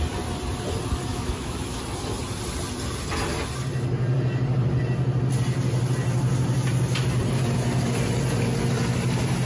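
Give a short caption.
Water spraying from a hose nozzle onto the steel walls of an emptied stainless-steel deep-fryer vat, rinsing it down after a boil-out.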